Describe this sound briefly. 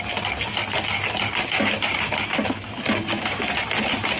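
Wire whisk beating thick besan (gram-flour) batter in a plastic bowl: a fast, steady run of wet clicks and slaps as the wires hit the batter and the bowl. The batter is being beaten to aerate it.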